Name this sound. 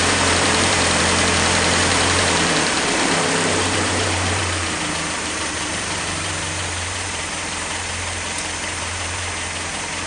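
car engine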